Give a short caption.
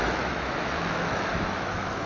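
Road traffic passing close by.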